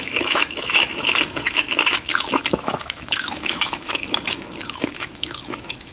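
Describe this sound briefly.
Close-miked eating sounds: biting and chewing pineapple and sauce-drenched seafood boil.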